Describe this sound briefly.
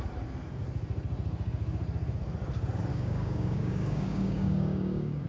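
Motorcycle engine of a Philippine tricycle (motorcycle with sidecar) running at cruising speed, heard on board as a steady low pulsing drone.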